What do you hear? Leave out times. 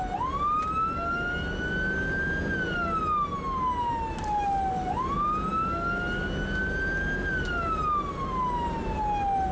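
Fire-rescue vehicle's siren on a wail.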